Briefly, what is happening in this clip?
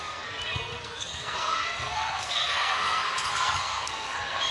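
Volleyball game sounds in a large, echoing sports hall: the voices of players and spectators throughout.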